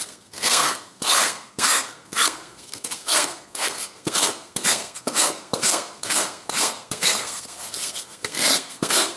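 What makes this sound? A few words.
rasp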